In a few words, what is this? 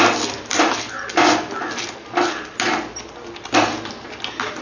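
spoon and pan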